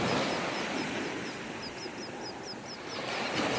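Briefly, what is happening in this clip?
Surf washing up on a sandy beach: an even rushing wash that swells and eases.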